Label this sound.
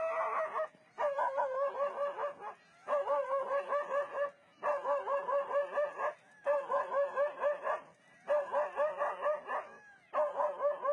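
dog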